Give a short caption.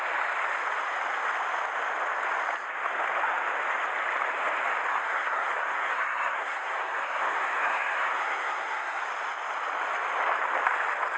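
Sea surf washing and foaming over shoreline rocks, a steady rushing hiss that swells and eases a little.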